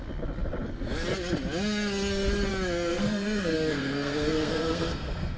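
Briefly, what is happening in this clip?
85cc two-stroke dirt bike racing: the engine revs up and drops off over and over as the throttle is opened and closed through the gears, with a constant rush of noise underneath.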